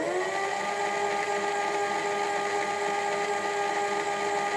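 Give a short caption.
A motor whirring.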